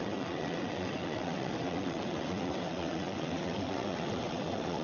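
Yanmar 82 rice combine harvester running steadily as it cuts ripe rice: a constant, even engine and machinery drone.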